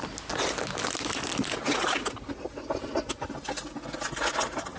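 Paper hamburger wrapper crinkling and rustling in the hands as a burger is eaten from it, in soft, irregular bursts that thin out after about two seconds.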